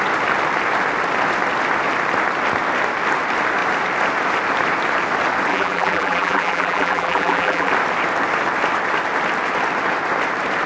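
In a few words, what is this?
applause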